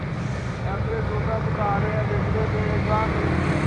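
Steady low rumble of roadside traffic, with indistinct voices of people nearby.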